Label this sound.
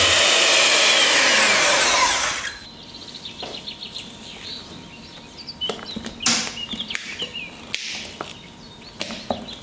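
hand mixer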